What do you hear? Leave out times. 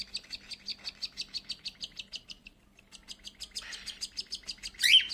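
Cockatiel chicks begging for food while being fed.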